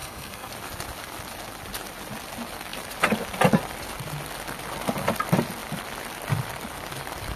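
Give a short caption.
Steady rain falling, an even hiss.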